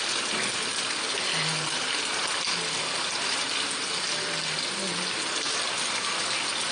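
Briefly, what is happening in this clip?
Steady heavy rain pouring down.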